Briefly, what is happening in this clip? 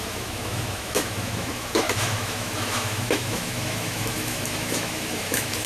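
Clear plastic wrapping on a figure box being pulled and peeled by hand, giving about half a dozen sharp crinkles and crackles spread through the stretch, over a steady low hum.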